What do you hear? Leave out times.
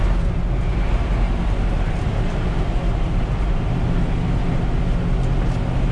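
1950 Ford F2 pickup's flathead V8 pulling on the road, heard from inside the cab along with road noise.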